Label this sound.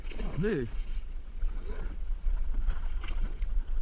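fish splashing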